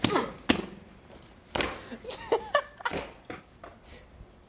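Skateboard knocking against concrete steps: a run of sharp clacks and thuds, the loudest two in the first second, with a few short vocal exclamations among them.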